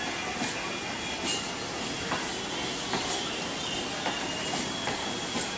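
Electric multiple-unit local train rolling slowly past, a steady rumble with wheels clacking over rail joints about once a second, and a faint high wheel squeal.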